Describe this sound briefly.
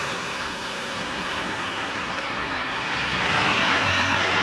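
Road traffic on wet city streets: a steady hiss of car tyres on a wet road, with engines passing.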